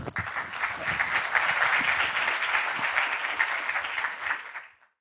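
Audience applauding: many people clapping together, which cuts off suddenly near the end.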